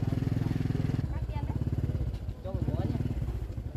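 A small motorbike engine running close by, loudest in the first second and then dropping back to a lower, steady run.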